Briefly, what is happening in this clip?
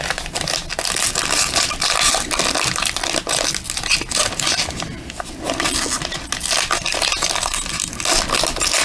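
Foil wrapper of a Panini Prizm football trading-card pack being torn open and crinkled by gloved hands, in two spells of crackling.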